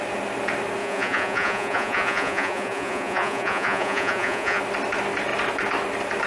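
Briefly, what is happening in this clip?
Typing on a keyboard: bursts of quick clicks with short pauses between them, over a steady hum.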